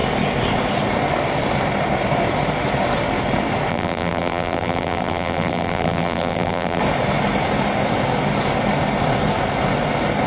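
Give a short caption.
Camp stove burner running with a steady hiss under a pan of melting wax and kerosene.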